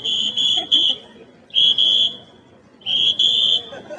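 A high-pitched whistle blown in sharp blasts: a quick run of short toots in the first second, two more around the middle, then one longer blast near the end.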